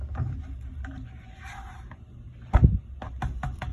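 A low hum fading away, then one heavy thump about three-quarters of the way through, followed by a quick run of light clicks and knocks.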